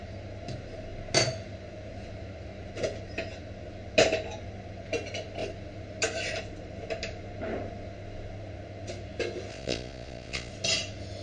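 An iron tawa and utensils knocking and clinking against a gas stove, about ten sharp metal knocks scattered through, the loudest two about a second and a half and three and a half seconds in, over a steady low hum.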